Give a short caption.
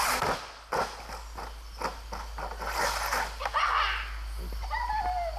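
Radio-controlled off-road car running over a dirt track, its motor and tyres growing louder as it comes near.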